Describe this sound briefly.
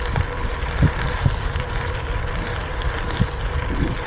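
Wind noise on the microphone and bicycle tyres rolling over a crushed-stone gravel trail: a steady low rumble, broken by scattered clicks and knocks from stones and bumps, with a faint steady hum throughout.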